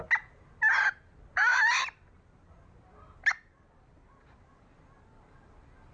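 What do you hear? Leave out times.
Red junglefowl hen calling: a quick run of about six short, harsh clucks, the last one the longest.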